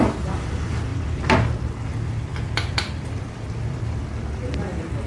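Metal spoon stirring diced mango in a pot: soft scraping with a few sharp clinks against the pot, two of them close together about two and a half seconds in, over a steady low hum.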